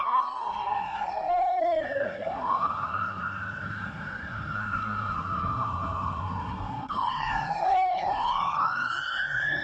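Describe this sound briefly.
Road traffic noise.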